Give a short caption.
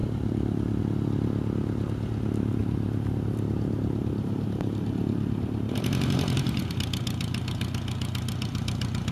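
Light aircraft's propeller engine idling steadily as the plane taxis on grass.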